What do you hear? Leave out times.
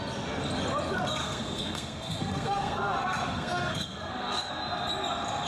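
Volleyball play in a large gym: the ball is struck again and again by hands and hits the floor, in short knocks and slaps, amid players' calls and shouts and spectators' voices that carry around the hall.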